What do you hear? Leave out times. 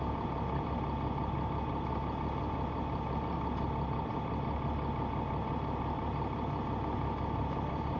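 Caterpillar C9 ACERT diesel engine of a 2004 Neoplan AN459 articulated bus running steadily, heard on board from the rear seats, with a steady high whine over the engine sound.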